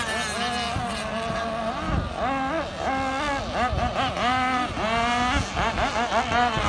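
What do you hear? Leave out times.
Several radio-controlled racing powerboats' engines whining at high revs, their pitch swooping up and down again and again over a steady lower drone.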